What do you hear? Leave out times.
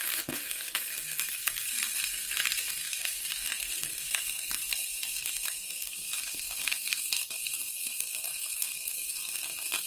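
Arc of a Hukan HK-200 mini inverter stick welder crackling and sizzling as the electrode lays a bead on thick steel.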